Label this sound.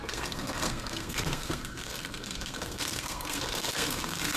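plastic wrap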